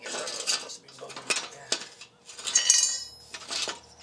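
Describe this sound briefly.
Steel angle-iron bed-frame rails and brackets clanking and clinking as they are handled and fitted together.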